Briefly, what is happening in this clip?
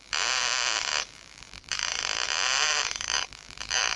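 High-voltage sparks arcing at the wire ends of a homemade ozonator.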